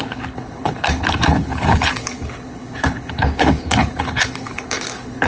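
Light, irregular clicks and taps of hard 3D-printed plastic parts being handled as the alignment tool is pulled off the printed chuck assembly.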